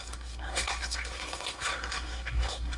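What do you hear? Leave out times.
Paper banknotes rustling and flicking as they are counted by hand and tucked into a clear plastic binder envelope, with a few sharper crisp flicks among the soft rustles.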